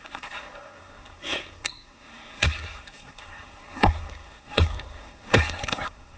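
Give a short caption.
Hatchet chopping firewood into kindling on a chopping log.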